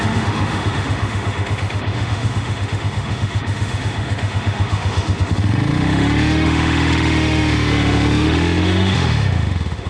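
Honda Phantom 200's single-cylinder four-stroke engine, heard at the exhaust muffler, idling with an even pulse. About halfway through it is revved up, held for roughly three seconds, then drops back to idle. The engine runs a little noisy in the top end, which the seller suspects is a slackening cam chain.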